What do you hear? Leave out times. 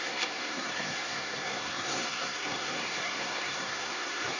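Wood lathe spinning a wooden spindle while a hand-held chisel cuts into it: a steady hiss of cutting with irregular scraping knocks as the tool bites, and a high whine that wavers in pitch runs through it.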